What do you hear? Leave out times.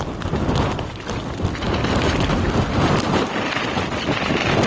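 Blizzard wind buffeting the microphone: a loud, rushing, rumbling noise that swells and eases in gusts.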